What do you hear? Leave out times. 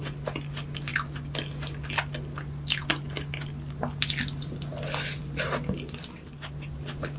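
Close-miked biting and chewing of a strawberry-topped whipped-cream donut and fresh strawberries: many irregular wet mouth clicks and smacks. A steady low hum runs underneath.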